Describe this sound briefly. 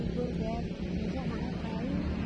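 Road traffic: a motor vehicle engine, likely a passing motorcycle, runs steadily.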